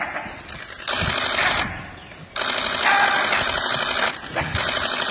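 Camera shutters firing in continuous bursts: rapid mechanical clicking in about four runs, each a second or so long, separated by short gaps.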